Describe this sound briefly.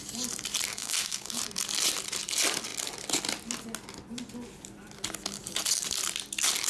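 Foil wrappers of Topps Chrome Platinum baseball card packs being torn open and crinkled by hand, in repeated bursts of crackling.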